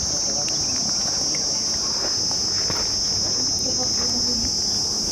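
Steady high-pitched insect chorus, with a few faint scrapes and ticks from hands working dry soil.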